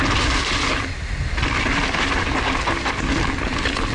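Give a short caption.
Wind rushing over the camera microphone and the tyres and frame of a downhill mountain bike rumbling over a dirt trail.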